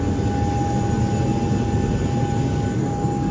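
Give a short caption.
Jet aircraft noise: a steady whine over a broad rumble.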